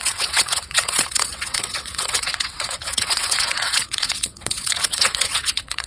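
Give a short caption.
Stacked tracing paper and deli paper being crinkled and scrunched by hand into a flower: an irregular run of dry paper crackles.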